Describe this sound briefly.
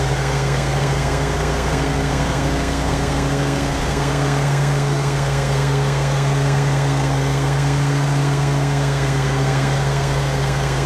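Toro Z-Master 4000 zero-turn mower running steadily while mowing grass, its engine note wavering briefly a few times.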